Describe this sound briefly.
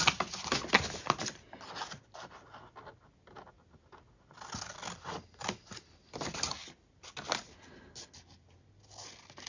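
Large scissors cutting through marbled paper.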